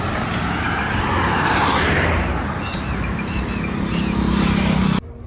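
Roadside traffic noise with a steady low engine hum beneath it. A vehicle passes about one and a half seconds in. The sound cuts off abruptly near the end.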